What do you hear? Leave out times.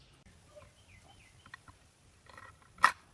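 Quick, rapid metal clicking and tapping as a steel clamp is fitted to a machine table and its bolt turned with a hand wrench.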